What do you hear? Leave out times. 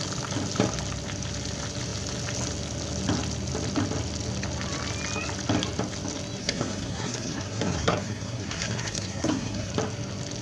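Pot of vegetable soup boiling faintly on a stove, a steady low bubbling with scattered small pops and clicks, and a ladle stirring through it.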